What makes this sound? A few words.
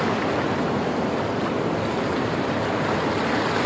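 ocean waves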